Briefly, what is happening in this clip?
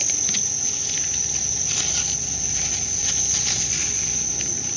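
Crickets giving one steady, high-pitched trill, with a few faint rustles.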